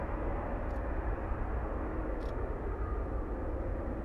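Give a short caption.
Jet engines of an ANA twin-engine widebody airliner running as it rolls along the runway.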